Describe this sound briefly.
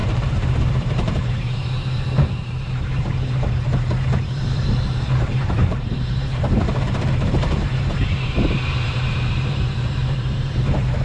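A small fishing boat's engine running steadily with a constant low drone, with scattered knocks and clatter on deck while a line is hauled in.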